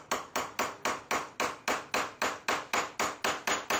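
A hammer striking a wood chisel in quick, even blows, about four a second, chopping the outline of a small mortise in a solid wood block. This is the first cut, made across the grain so the wood does not split.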